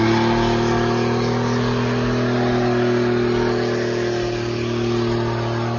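Muscle car engine held at steady high revs during a burnout, just after revving up, over a haze of tyre and exhaust noise.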